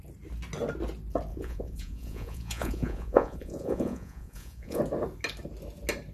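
Tableware clinking during a meal: a handful of sharp, separate clicks and knocks of bowls, dishes and utensils, spread over several seconds.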